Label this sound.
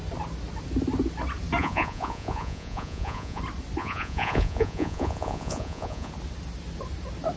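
guinea pig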